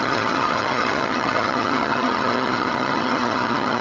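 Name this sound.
lathe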